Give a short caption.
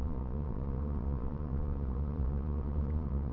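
Inside the cabin of a 2023 Subaru BRZ cruising at steady highway speed: its 2.4-litre flat-four engine runs evenly under constant tyre and road noise, with no shifting or revving.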